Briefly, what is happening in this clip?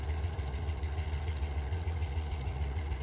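The two-stroke EMD diesel of a G22U locomotive runs with a loud, low, fast-pulsing throb as it passes close by slowly.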